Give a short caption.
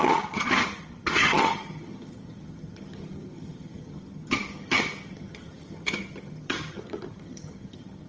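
Thin tin-plate body of a vintage toy car creaking and cracking as it buckles under a heavy boot sole, in clusters of sharp snaps.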